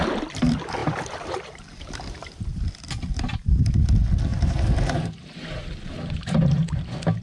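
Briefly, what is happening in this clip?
Shallow water sloshing and splashing in irregular bursts as a long-handled scoop net and a stick are swept and lifted through it, with scattered sharp knocks.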